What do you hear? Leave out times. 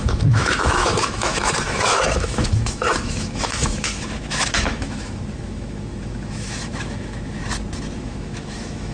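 Victorinox Ranger Swiss Army knife being handled, its metal blades and tools clicking and scraping as they are opened and closed.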